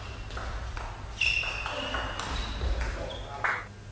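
Table tennis ball striking rackets and the table in a rally: several sharp clicks at uneven intervals over the hum of a sports hall.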